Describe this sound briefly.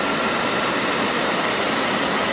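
Hoover Power Scrub Deluxe FH50150 carpet washer running on carpet.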